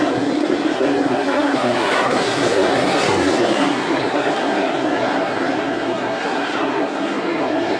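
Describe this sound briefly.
Several dirt-track race car engines running hard around the oval, with a steady haze of engine and tyre noise.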